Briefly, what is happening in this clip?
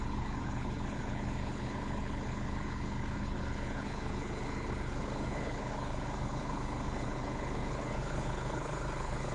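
A motor or engine running steadily at one pitch.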